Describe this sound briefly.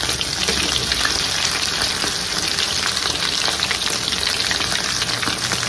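Battered chicken strips deep-frying in hot oil in a stainless steel pan.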